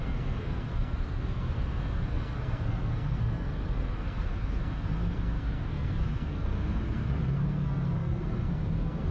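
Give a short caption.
City street traffic: cars running and passing along the road, a steady mix of engine hum and tyre noise.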